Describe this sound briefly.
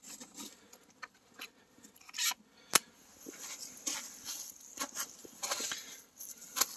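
Irregular crunches, clicks and light knocks of gear being handled and footsteps moving over snow-dusted dry leaves.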